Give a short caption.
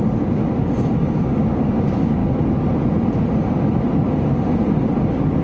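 Airbus A321 cabin noise in flight: a steady drone of engines and airflow heard through the fuselage, with a faint steady whine riding above the rumble.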